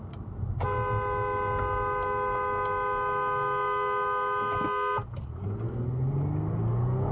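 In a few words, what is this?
car horn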